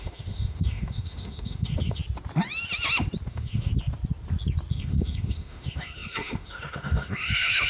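Horses whinnying in a pasture: a wavering call about two and a half seconds in and a louder, quavering one near the end, over irregular low thuds of hooves on turf. Small birds chirp throughout.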